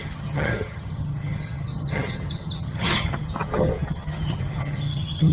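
A small songbird singing in woodland: a run of short, high, falling notes, then a fast high trill about three and a half seconds in. A few soft thumps or rustles under it.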